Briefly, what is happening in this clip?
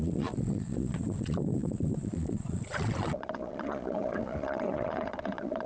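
A fiberglass sea kayak being paddled: the paddle blades dip and splash in irregular strokes, and water washes against the hull.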